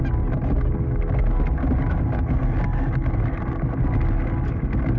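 Loud, steady rushing and rumbling on the microphone with many small clicks and knocks throughout, as a sea kayak moves through brash ice.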